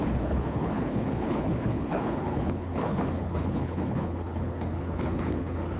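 Running noise of a moving local train heard from inside the passenger car: a steady rumble of wheels on rail with faint clicks. A low steady hum joins about two and a half seconds in.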